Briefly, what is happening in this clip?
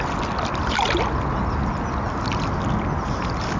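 River water lapping against the bank in many small splashes, over a steady low rumble of traffic crossing a road bridge.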